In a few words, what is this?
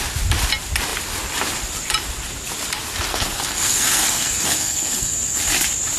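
insects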